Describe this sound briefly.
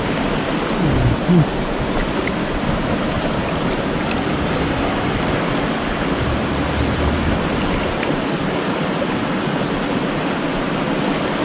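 Shallow creek water running steadily over rocks. A few short knocks stand out.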